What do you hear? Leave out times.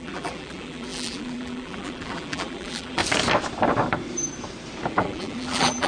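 A pen scratching on paper as block letters are written, in short strokes.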